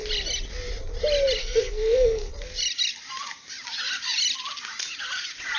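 Wild animals calling: a wavering, fairly low-pitched call over a low rumble for about three seconds, then it breaks off into high, squeaky chirps.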